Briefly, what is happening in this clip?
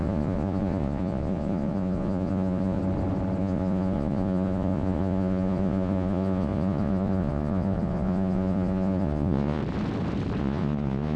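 Gyroplane engine running at a steady pitch in flight, heard from on board.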